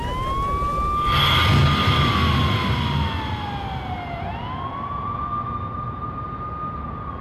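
An emergency vehicle siren wailing: it sweeps quickly up, holds high, slides slowly down and sweeps back up again. A rumbling noise joins it about a second in, and this is the loudest part.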